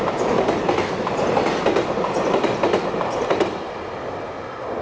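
Wheels of a container freight train's last wagons clattering over the rail joints in quick pairs over a steady rolling rumble. The clatter stops about three and a half seconds in as the tail of the train passes, leaving a quieter steady background.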